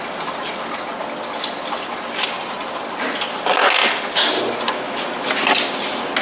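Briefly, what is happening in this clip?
Handling noise of small plastic toys being picked up and rubbed with a tissue: a few scattered rustles and light knocks.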